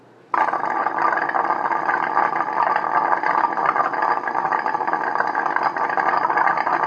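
Water bubbling through the diffuser of a glass water pipe as air is drawn through it. The bubbling starts suddenly about half a second in, runs steadily for about seven seconds and cuts off near the end.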